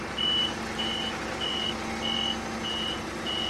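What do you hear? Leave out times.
Reversing alarm on an Irisbus Crossway LE city bus: a steady series of short, high beeps over the bus's idling engine as it backs slowly.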